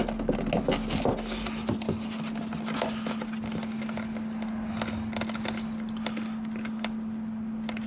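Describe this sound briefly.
Small clicks, taps and knocks of a screwdriver and small plastic parts being handled while screws are driven to fasten a control horn to an RC jet's horizontal stabilizer.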